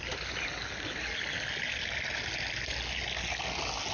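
Running water trickling and pouring in a steady rush that grows louder from about half a second in.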